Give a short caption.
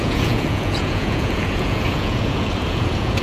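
Steady low rumble of outdoor background noise, with a few faint ticks scattered through it.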